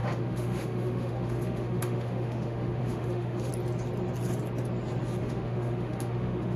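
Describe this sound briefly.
Wet squishing of a sea bream's guts being worked loose and pulled out by hand, with a few faint small clicks, over a steady low hum.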